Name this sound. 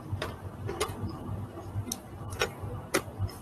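ticking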